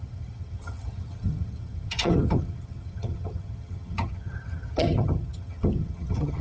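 Scattered small metallic clicks and light knocks of a screwdriver and screws being handled and fitted at a car's dash panel, the two loudest about two and five seconds in.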